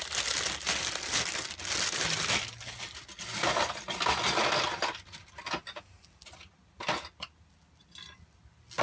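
Small steel drum-brake springs and hardware being poured out of their packaging into a box: about five seconds of dense metallic clinking, then a few scattered clinks.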